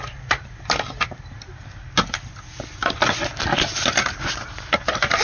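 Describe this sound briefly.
Pickaxes striking rocky, stony soil.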